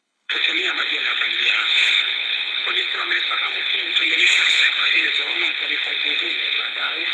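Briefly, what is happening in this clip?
Shortwave broadcast speech with static hiss from the small speaker of an Eton Elite Mini radio, sounding thin and narrow.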